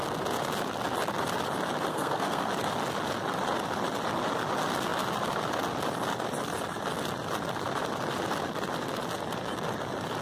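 Steady road and wind noise inside a moving minibus, an even rush with no breaks.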